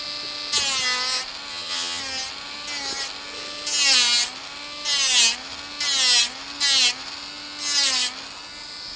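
Electric nail drill with a sanding bit filing down the gel on a nail. There is a steady motor whine, and about eight short passes in which the bit bites with a rasping hiss and the whine dips in pitch as the motor slows under the pressure.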